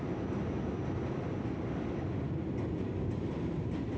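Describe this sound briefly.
New York City Subway G train car running along elevated track, heard from inside the car: a steady, loud rumble of wheels on rails with a few faint clicks.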